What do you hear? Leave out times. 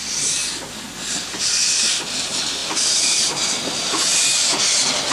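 Ex-Queensland Railways D17 steam locomotive No. 268 'Capella' moving off slowly with its cylinder drain cocks blowing.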